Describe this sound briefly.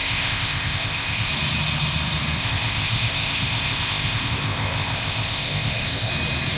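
Jet airliner's engines at takeoff power during the takeoff roll.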